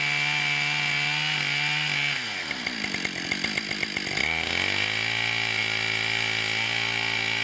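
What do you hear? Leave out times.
Two-stroke chainsaw ripping lengthwise through a log, held at full throttle under load.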